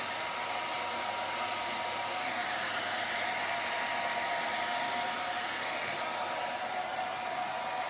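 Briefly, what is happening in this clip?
Philips hair dryer running steadily, blowing hot air along the edge of a vinyl-wrapped cupboard door to soften the covering's glue: an even rush of air with a steady whine.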